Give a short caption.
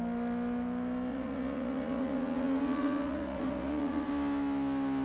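Honda CBR600RR inline-four sportbike engine through a Toce aftermarket exhaust, running under way at a steady cruise.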